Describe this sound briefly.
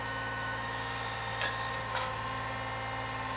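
Lorry engine running steadily to power its truck-mounted hydraulic loader crane, with a steady mechanical whine over the engine hum.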